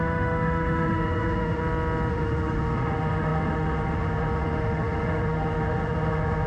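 Yamaha MT-09 crossplane three-cylinder engine running through a Black Widow aftermarket exhaust, heard close to the silencer while riding at steady part throttle; the note holds and sags slightly in pitch, over a low rush of wind and road noise.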